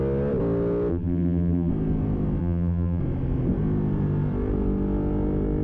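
Ducati Panigale V2's 955 cc Superquadro twin, through an open Mivv twin-outlet exhaust with no dB killer, revving up under hard acceleration. Its pitch drops sharply twice about half a second in with quick gear changes, then it runs at a steadier pitch as the bike rolls off.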